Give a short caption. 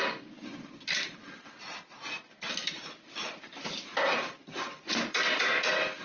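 Flat hand scrapers scraping thick wet mud off a rug in quick, irregular strokes.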